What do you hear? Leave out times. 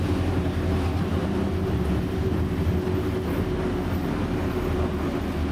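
Steady low mechanical rumble with a droning hum, unchanging in level throughout.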